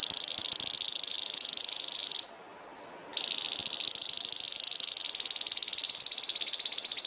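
Belgian canary singing two long, fast, high rolled trills of its bell-like 'campainha' tour, with a short pause between them. The second trill is longer and its pulses spread out slightly towards the end.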